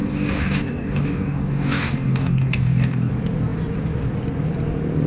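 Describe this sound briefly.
A steady low engine hum, its pitch drifting slightly.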